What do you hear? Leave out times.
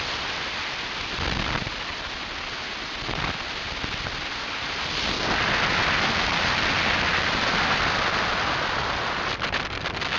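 Onboard sound of a rally car driven over a dirt and gravel circuit.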